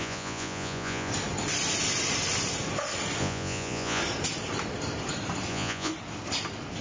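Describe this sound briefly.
Automatic laser welding machine for double-wall stainless steel thermos flask mouths running in production: steady mechanical clatter and clicking.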